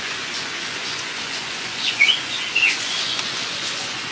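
Steady outdoor hiss, with a few short high chirps about two seconds in.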